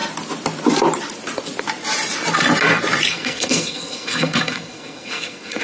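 Scattered light clicks, taps and rustling of hand work: a screwdriver and wire being worked at a small speaker driver's terminals inside its plastic cabinet.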